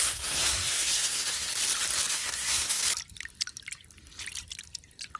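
A steady hiss for about three seconds, then, much quieter, soft watery sloshing and small splashes as hands rub rice and dal together in water in a steel bowl to wash them.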